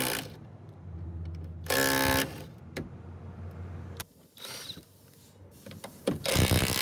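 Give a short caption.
A steady low hum with scattered knocks.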